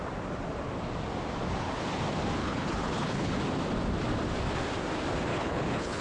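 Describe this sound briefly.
Ocean surf washing over a rock ledge, a steady rushing with wind on the microphone.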